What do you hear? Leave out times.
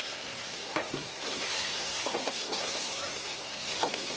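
Wok stir-frying over a high gas flame: food sizzling in hot oil, with the metal ladle clanking and scraping against the wok.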